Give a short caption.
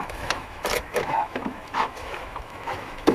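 Irregular knocks, bumps and scuffs of a person clambering out through wooden wall framing, boots and body knocking against the studs.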